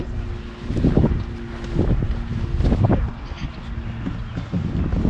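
Wind buffeting the microphone of a handheld action camera, in gusts about once a second as the camera swings with the walker's arm, over a faint steady low hum.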